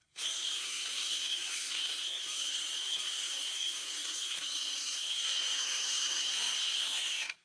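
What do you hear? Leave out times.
Cordless drill boring a pilot hole into a stone pad with a masonry bit, for a Tapcon screw. It gives two short spurts.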